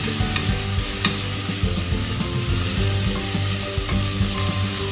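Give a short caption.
Sliced onions sizzling in hot oil in an aluminium pressure cooker as they are sautéed, a steady frying hiss. A wooden spatula stirring them scrapes and taps against the pot now and then.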